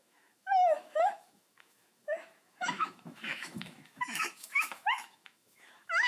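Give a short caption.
A girl imitating a cat, making a string of short, high-pitched meows and squeals that bend up and down in pitch.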